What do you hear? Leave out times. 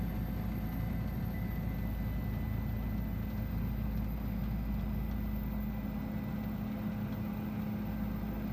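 Bell 407 helicopter's turboshaft engine and rotors running, heard from inside the cabin as a loud, steady drone with a few steady tones.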